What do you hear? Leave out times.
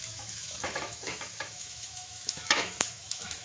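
Spatula scraping and stirring sliced onion, coconut, sesame and coriander seeds across a hot flat tawa, with a light sizzle, dry-roasting the masala ingredients.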